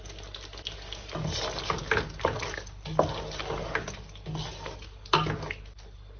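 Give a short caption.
Spatula stirring and scraping in a pan of thick korma gravy, with irregular knocks and scrapes against the pan.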